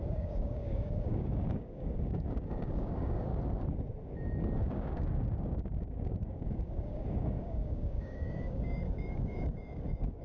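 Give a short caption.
Paragliding variometer beeping.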